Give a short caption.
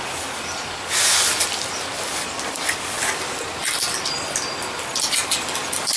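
Fingernails scratching and picking at the plastic film on a freshly cemented tire patch.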